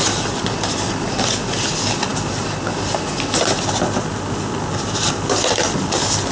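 Paper and card being handled and bent by hand: faint rustling, with a few short crackles of the sheets, the loudest near the end.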